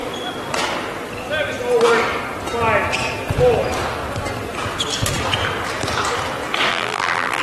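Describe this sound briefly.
A faint badminton rally: rackets hitting the shuttlecock in short sharp clicks and shoes squeaking on the court floor.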